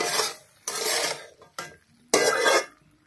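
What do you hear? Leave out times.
A steel spatula scraping and stirring steamed yardlong beans and koinar flowers in a metal kadhai, mixing them together.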